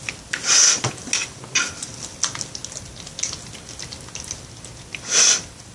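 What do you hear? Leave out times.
Small handling noises of craft-paint bottles on a plastic-wrap-covered cutting mat: scattered light clicks and rustles.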